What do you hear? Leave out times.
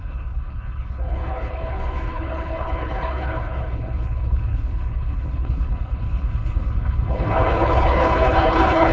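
Approaching diesel freight locomotive sounding its multi-chime air horn: two long blasts, a short one and a long one, the grade-crossing signal.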